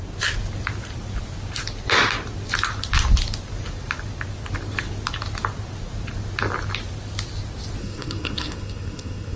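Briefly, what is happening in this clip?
Plastic piping bag filled with slime crinkling and crackling as hands squeeze and work it, in scattered short crackles.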